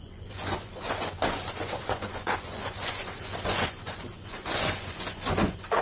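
Plastic packaging sheet rustling and crinkling as it is handled and pulled by hand, in irregular bursts with a few sharp clicks and knocks in between.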